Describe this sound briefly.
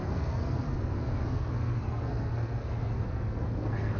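Engine of a Radical SRF3 open-cockpit race car heard from onboard at track speed, with heavy wind noise on the microphone.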